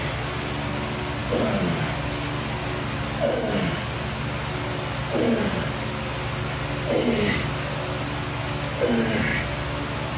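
A man grunting with effort on each dumbbell curl: six short groans that fall in pitch, about one every two seconds in time with the reps, over a steady hum.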